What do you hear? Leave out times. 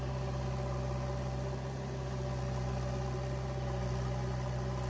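Diesel engines of a backhoe loader and a farm tractor running steadily at a constant speed, a low even drone that does not change in pitch.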